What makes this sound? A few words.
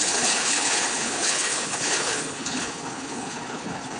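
train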